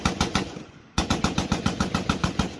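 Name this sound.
machine gun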